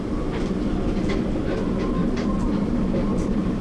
workum, het zool: marina, berth h - the city, the country & me: marina, aboard a sailing yacht
wind flaps the tarp, voices outside
the city, the country & me: july 18, 2009
Workum, The Netherlands, 18 July 2009, 13:37